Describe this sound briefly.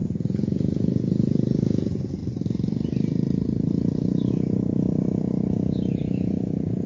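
An engine runs steadily throughout.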